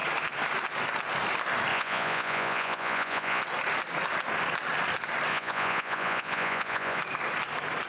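Spectators in the stands applauding steadily: dense, continuous clapping from a large crowd.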